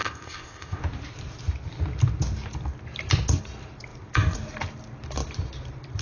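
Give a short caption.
Hands squishing raw chicken cutlets through a mayonnaise marinade in a stainless steel bowl: irregular wet squelches with short clicks and knocks.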